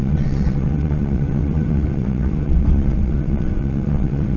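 Steady low rumble and hum in the cabin of a Boeing 737-800 taxiing on the ground, its CFM56-7B engines at low taxi power.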